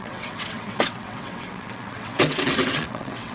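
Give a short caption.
An engine running steadily.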